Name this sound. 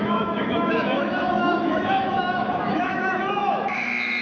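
buzzer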